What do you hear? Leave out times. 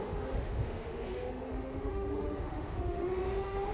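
Several 600 cc supersport racing motorcycles accelerating hard, their engines climbing in pitch again and again as they shift up through the gears, with several engines heard at once.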